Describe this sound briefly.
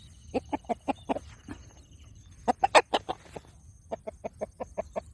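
Rooster clucking in runs of short, quick clucks.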